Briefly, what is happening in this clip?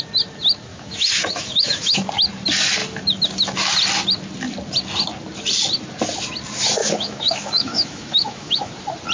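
Baby chicks peeping: short, high cheeps in quick runs that go on throughout, with a few scattered rustles and knocks.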